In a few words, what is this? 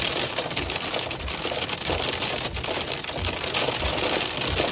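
rain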